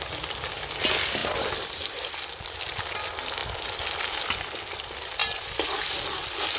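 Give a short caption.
Chopped tomatoes and onions sizzling as they fry in hot oil in a large aluminium pot, the base of a shorwa soup, with a ladle stirring and scraping against the pot now and then.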